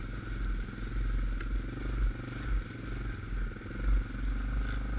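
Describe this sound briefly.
ATV engine running while riding a rough, rutted trail, the level rising and falling with the throttle and bumps, with some clattering.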